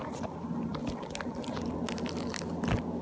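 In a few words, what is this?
handling noise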